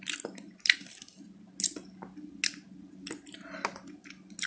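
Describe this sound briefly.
A person chewing a mouthful of boiled egg close to the microphone.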